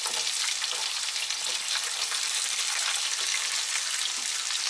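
Chopped onions sizzling and crackling steadily in hot oil with cumin seeds in a frying pan, just after being dropped in.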